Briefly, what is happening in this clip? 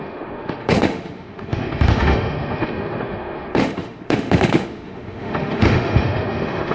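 Fireworks display.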